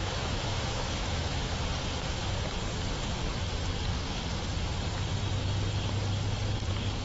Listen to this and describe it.
Soundscapes > Other
Extinguishing fire at night camping, NSW, Australia
Extinguishing, fire, insects, night, camping